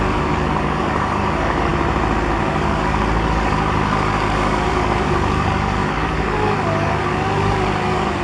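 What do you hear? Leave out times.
Diesel engine of a JCB backhoe loader working.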